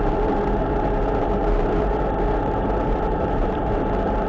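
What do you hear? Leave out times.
Vehicle engine running steadily at cruising speed, heard on board: a constant drone with a few steady hum tones that holds at an even level.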